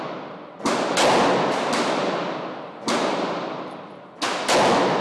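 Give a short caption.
Gunshots in an indoor shooting range, among them a Ruger Super Redhawk Alaskan .44 Magnum revolver, each sharp report ringing off the walls. A low hum comes first.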